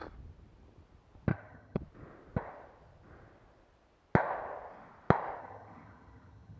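Shotgun shots: three sharp reports within about a second, then the two loudest about a second apart, each trailing off in a long rolling echo.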